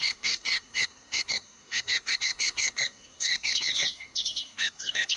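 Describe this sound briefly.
Cucak kombo (kecial kombo) bird-lure call.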